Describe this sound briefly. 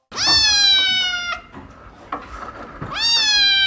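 Grey-and-white kitten meowing.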